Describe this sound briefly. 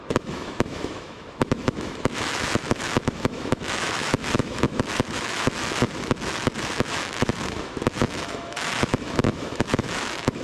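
Aerial fireworks display.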